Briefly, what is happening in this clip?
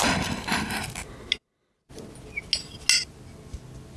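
Chef's knife cutting an onion on a wooden cutting board, in a run of sharp knocks.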